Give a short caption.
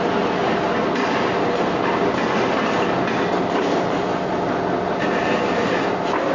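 Net-weight can filling line running: metal gallon cans knock and clatter against each other and the conveyor over a steady machine hum.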